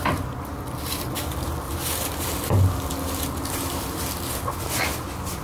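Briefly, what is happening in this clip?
Black Marans hen with silver hackles clucking softly a few times as she sits laying in a straw nest box.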